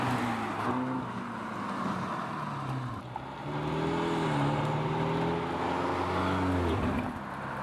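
Ferrari California T's twin-turbo V8 engine being driven, its pitch climbing and falling and dropping sharply about seven seconds in, over steady tyre and road noise.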